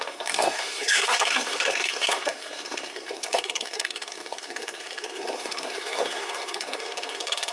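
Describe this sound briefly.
Footsteps and rustling handling noise from a hand-held phone carried while walking, with irregular clicks throughout.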